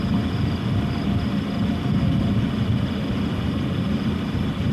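Wind buffeting the camcorder microphone: a steady low rumble that flutters unevenly, with no pauses.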